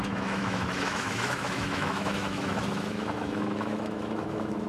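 Car engine held at high revs while the sedan drifts in circles on dirt, its drone rising slightly in pitch near the end, with a rush of noise from the spinning tyres and dust.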